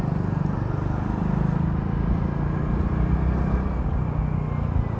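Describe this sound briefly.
Hero Splendor's single-cylinder engine running as the motorcycle is ridden through traffic.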